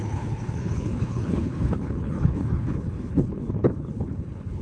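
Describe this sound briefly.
ATR twin-turboprop at takeoff power as it lifts off and climbs away: a steady low propeller drone with a faint high turbine whine that slowly falls in pitch, with some wind on the microphone.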